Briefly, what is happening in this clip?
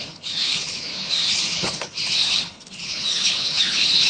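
Plastic grafting tape being stretched and wound around a grafted stem: a high, hissy rustle in repeated pulls with short gaps between them.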